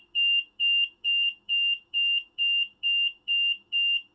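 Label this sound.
beeper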